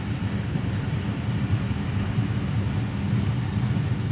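Steady rumble and rush of a train in motion, heard from on board at an open window: the wheels running on the rails under a broad hiss of moving air.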